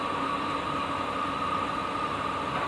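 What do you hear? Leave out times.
A steady mechanical hum with a constant high whine in it, unchanging throughout, like a running motor.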